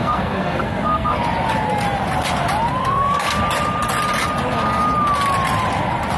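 Emergency vehicle siren wailing, its pitch sliding slowly down, back up about two and a half seconds in, holding, then sliding down again, over the steady noise of a marching street crowd.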